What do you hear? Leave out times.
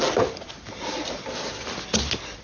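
Handling noise as objects are picked up and moved around: rustling with scattered clicks and knocks.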